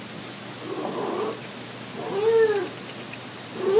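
A domestic cat meowing: two clear meows about a second and a half apart, each rising then falling in pitch, after a softer call about a second in.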